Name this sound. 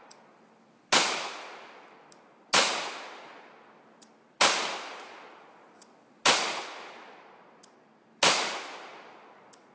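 pistol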